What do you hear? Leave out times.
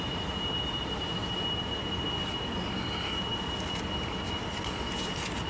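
Steady low rumble of a car running, heard from inside the cabin.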